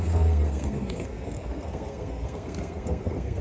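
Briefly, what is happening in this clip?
Airport terminal and escalator noise.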